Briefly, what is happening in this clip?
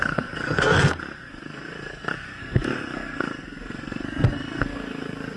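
Dirt bike engine running and revving up and down on a muddy, rutted trail.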